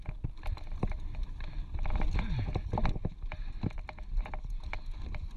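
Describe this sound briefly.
Mountain bike riding down a dirt trail: tyres on the ground give a steady low rumble, with many sharp clacks and rattles as the bike runs over bumps.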